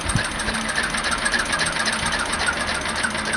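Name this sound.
stationary engine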